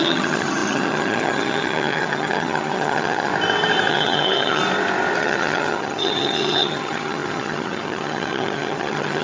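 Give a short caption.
Busy city street traffic.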